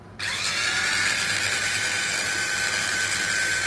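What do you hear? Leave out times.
A few clicks and knocks as the lid of an electric mini food chopper is fitted.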